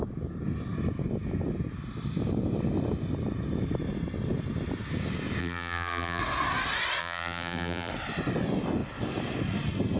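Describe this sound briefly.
JetCat Titan model turbine engine on a radio-controlled jet, running at flight power as the jet flies passes, with a steady rumble under a whine.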